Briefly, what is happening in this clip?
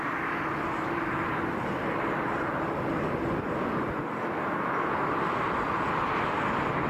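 Jet airliner coming in to land.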